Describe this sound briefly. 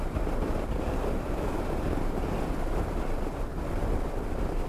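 Steady wind rushing over a helmet-mounted microphone, over the low drone of a 2021 Honda Rebel 1100 DCT's parallel-twin engine cruising at about 40 mph.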